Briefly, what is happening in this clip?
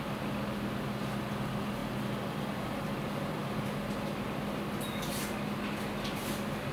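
Steady low drone of motorboat engines on a river, a constant hum under a wash of water and ambient noise.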